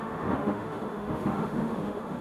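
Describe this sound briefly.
Thunder from close lightning over heavy rain.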